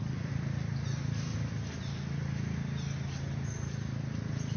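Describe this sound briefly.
Steady low hum of outdoor background noise, with brief high chirps now and then.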